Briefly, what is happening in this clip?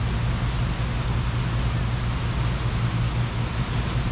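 Steady rushing and splashing of Buckingham Fountain's water jets falling into its basin, over a steady low rumble.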